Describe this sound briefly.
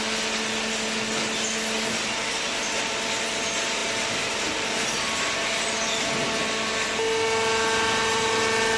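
Hydraulic cardboard baler running.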